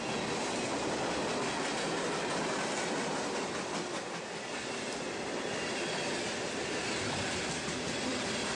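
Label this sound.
freight train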